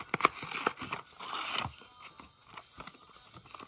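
Foil wrapper of a Pokémon XY Phantom Forces booster pack being torn open and crinkled, loudest in the first two seconds. Fainter rustles and clicks follow as the cards are handled.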